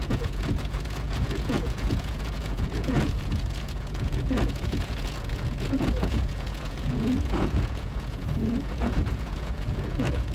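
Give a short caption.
Rain falling on a car's roof and windscreen, heard from inside the cabin: irregular drops striking over a low steady rumble of the moving car.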